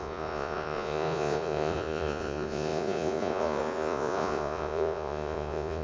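McLaren MP4-12C GT3 race car's twin-turbo V8 running hard as it is driven around the arena, its note rising and falling with the revs and echoing through the hall.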